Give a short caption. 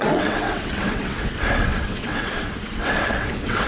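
Mountain bike rolling fast down a dirt singletrack: tyre noise on the dirt with the bike's chain and parts rattling and many sharp clicks and knocks over bumps.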